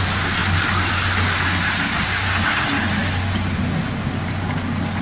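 Miniature railway train running along the track: a steady low hum and rumble from the moving train, with a few short sharp clicks.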